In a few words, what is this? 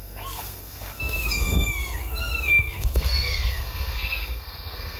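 kitten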